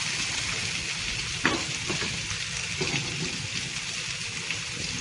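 Pre-boiled diced potatoes frying in hot oil in a skillet: a steady sizzle, with one light knock about one and a half seconds in.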